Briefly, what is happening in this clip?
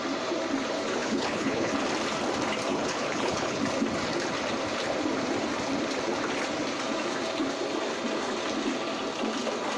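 Electric flour mixer running.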